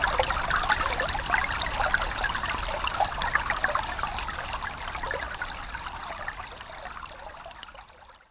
small streamlet near river Sventoji. recorded with a pair of omni mics and hydrophone